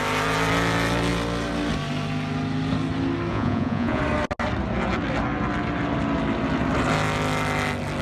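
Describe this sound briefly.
Race car engines at a track.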